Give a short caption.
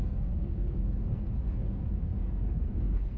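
Cabin noise inside an Airbus A320-200 rolling along the runway after landing: a loud, steady low rumble.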